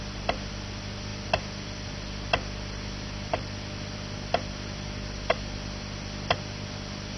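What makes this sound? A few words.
clock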